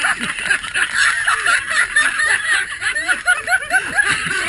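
People laughing and snickering in quick, repeated bursts of chuckles.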